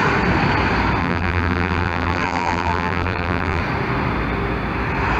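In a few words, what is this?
ambient noise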